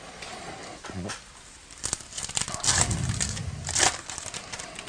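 Wrapper of a 2018 Topps Archives baseball card pack torn open by hand: faint rasps of tearing, strongest about three and four seconds in.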